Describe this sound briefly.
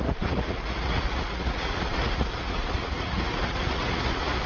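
Steady wind rush on the microphone mixed with the running of a BMW R1150RT's boxer-twin engine and tyre noise, cruising at about 100 km/h.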